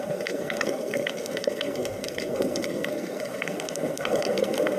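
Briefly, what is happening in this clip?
Underwater sound picked up by an action camera: a steady low hum overlaid with a dense, irregular scatter of sharp clicks and crackles.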